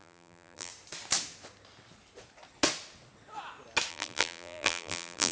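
Airsoft guns firing single shots: about ten sharp cracks, a few spread out at first, then coming faster in the last two seconds.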